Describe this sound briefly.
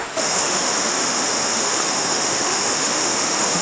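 Steady high-pitched chorus of insects, with a few faint clicks.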